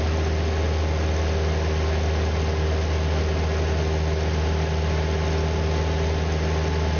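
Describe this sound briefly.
Cessna 172's piston engine and propeller heard from inside the cabin.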